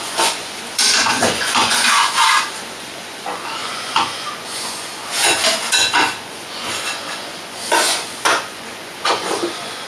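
Frying pan and kitchenware clattering: a metal pan knocking and scraping against the electric hob and a ceramic plate as a thin omelette is slid out of it onto the plate. There is a run of sharp knocks, the loudest about half a second in, with more clatters spread through the rest.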